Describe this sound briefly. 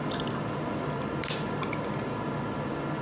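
A plastic water bottle being handled and drunk from: a few scattered sharp clicks and crackles of the plastic, over a steady faint hum.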